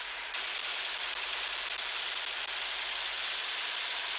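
Loud, dense crackling noise, even and unbroken, with a slight shift about half a second in.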